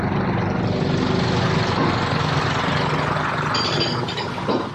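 Diesel engine of an 844 XL farm tractor running steadily as it drives past close by, with a sharp knock about one and a half seconds in and another near the end. The engine sound drops away near the end.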